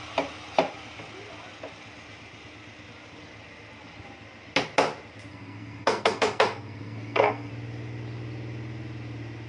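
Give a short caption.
Sharp knocks and taps on a plywood speaker cabinet as its steel edge trim is fitted.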